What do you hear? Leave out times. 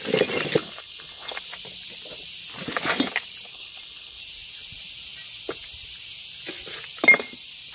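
Rock being broken by hand with a hammer.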